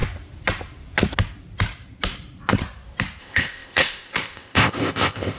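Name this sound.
axe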